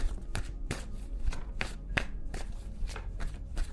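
A tarot deck being shuffled by hand: a quick, uneven run of card clicks and slaps.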